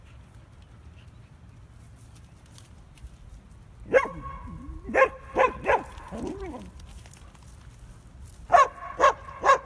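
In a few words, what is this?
dog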